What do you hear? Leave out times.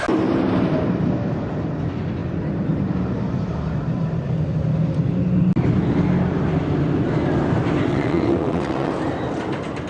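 Air Force One, a Rocky Mountain Construction roller coaster.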